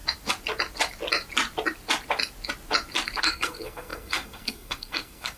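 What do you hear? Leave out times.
Close-miked chewing of a chocolate-glazed flaky pastry with chocolate filling: a steady run of wet mouth clicks and smacks.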